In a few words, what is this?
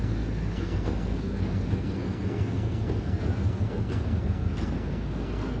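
train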